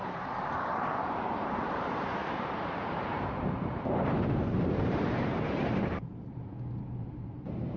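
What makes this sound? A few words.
car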